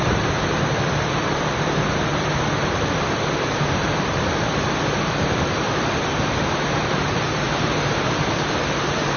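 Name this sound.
river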